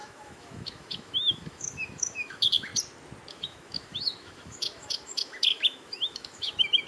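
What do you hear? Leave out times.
Birdsong ambience: many small birds chirping and trilling.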